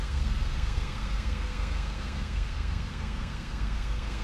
all the mornings of the ... - jun 11 2013 tuesday 07:07
11 June 2013, 07:07